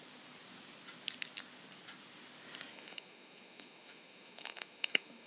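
Small scattered clicks and scrapes of Beyblade parts being handled and fitted together by hand, with one sharper click near the end.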